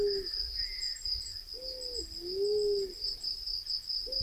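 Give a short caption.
Black-naped fruit dove lure-call recording.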